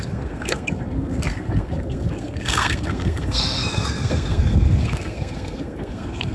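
Choppy seawater lapping and slapping against a small inflatable boat, with scattered small splashes and wind buffeting the microphone.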